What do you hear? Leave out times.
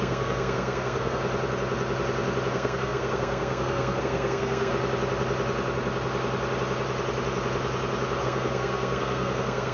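Shrimp boat's engine running steadily at a constant pitch.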